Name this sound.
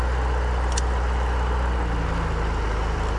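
helicopter engine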